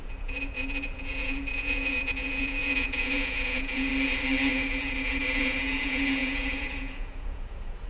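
Solo violin playing very softly: one held note with a breathy, hissing bow sound above it that swells and then stops about six and a half seconds in. This is one of the contemporary playing techniques the étude is written around.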